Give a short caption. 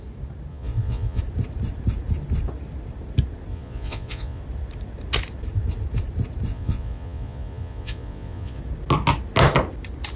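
Small metal parts of a full-metal turbofan engine model kit clicking and clinking as they are fitted by hand with a screwdriver and pliers: a quick run of clicks.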